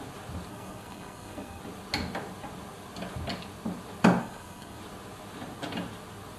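A handful of scattered metallic clicks and knocks from hands and tools working inside a Toyota RAV4's front door cavity while a new window-regulator motor is fitted. The loudest knock comes about four seconds in.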